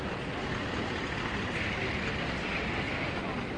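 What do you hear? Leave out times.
Cars of a motorcade driving slowly past, a steady traffic hum of engines and tyres.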